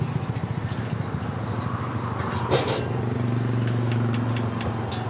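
A motor engine running steadily nearby, its low hum growing louder and smoother about two and a half seconds in. A few sharp clicks from tongs and plastic takeaway containers sound over it.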